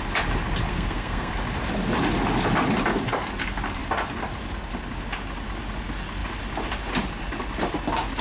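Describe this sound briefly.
Komatsu crawler bulldozer at work: its diesel engine running steadily under load, with a dense clatter of knocks and rattles from the steel tracks.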